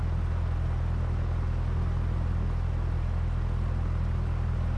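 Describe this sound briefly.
Single-engine light aircraft's piston engine and propeller running steadily, heard from inside the cockpit.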